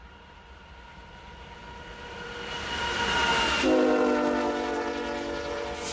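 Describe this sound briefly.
A diesel locomotive's multi-tone air horn sounding steadily as the train approaches, growing louder.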